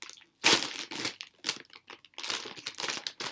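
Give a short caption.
Plastic snack bag of smoky bacon chips crinkling and rustling in irregular bursts as it is handled and a hand reaches inside for chips.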